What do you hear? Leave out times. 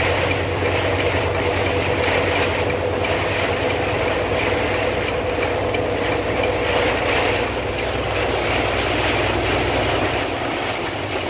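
Steady noise inside a car driving through a heavy rainstorm: rain and wind on the windshield and body over the low drone of the engine and tyres on wet road.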